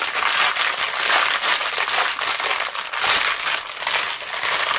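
Thin clear plastic bags of diamond-painting drills crinkling as they are handled and moved, a continuous crackle that is loudest about three seconds in.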